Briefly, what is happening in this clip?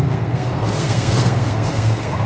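A steady low hum.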